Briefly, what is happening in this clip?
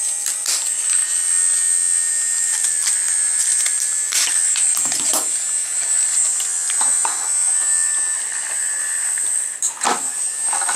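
Small DC motor from a cheap vibrating toothbrush, its offset weight removed, running steadily with a high whine.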